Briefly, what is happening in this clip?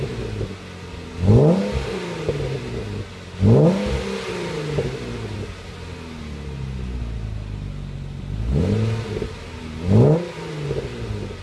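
2013 Jeep Wrangler Unlimited's 3.6-litre V6 exhaust, running through a Magnaflow 12226 muffler with a Dynomax 24125 in place of the factory resonator. It idles steadily with a couple of light blips.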